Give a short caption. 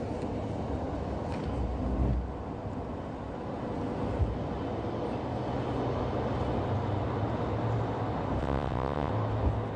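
Road and engine noise heard inside a moving car: a steady low rumble, with a few louder low thumps scattered through it.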